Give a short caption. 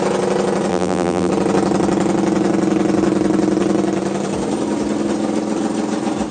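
Air-cooled motorcycle engine in a go-kart idling steadily.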